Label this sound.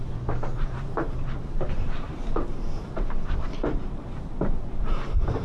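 footsteps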